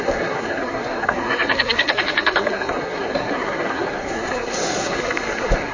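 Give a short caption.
Frogs croaking in a chorus.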